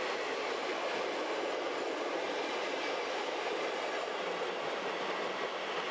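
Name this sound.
train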